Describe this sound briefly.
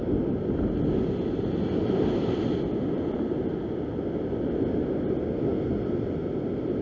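Ocean swell surging and washing against the rock ledge below, mixed with wind buffeting the microphone.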